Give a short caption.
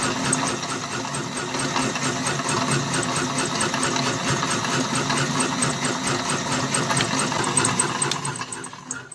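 Electric meat grinder motor running steadily as it forces coloured powder through the grinder plate.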